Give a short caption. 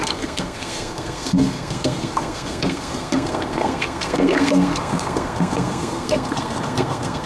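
A sponge scrubbing the inside of a glass aquarium in shallow soapy water: wiping and sloshing with scattered clicks and knocks against the glass.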